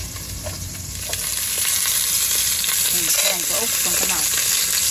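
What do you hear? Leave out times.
Fish sizzling in a hot pot as it is braised, with the clicks and knocks of a utensil stirring.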